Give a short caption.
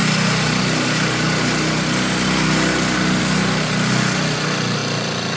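Small LEHR propane-fuelled four-stroke outboard motor running steadily under way, heard up close from aboard the boat with water rushing past.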